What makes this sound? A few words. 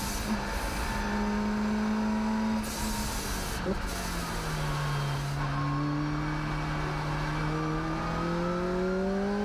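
car engine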